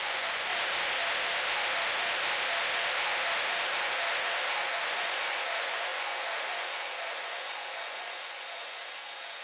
Made with a $5 microphone, Cakewalk and my own VST distortion plugin